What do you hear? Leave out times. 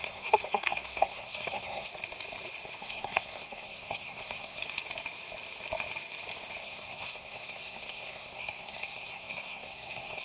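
Underwater ambience picked up by a camera in a waterproof housing: a steady hiss with scattered sharp clicks and short higher blips.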